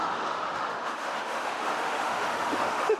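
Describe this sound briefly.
Studio audience applauding and laughing.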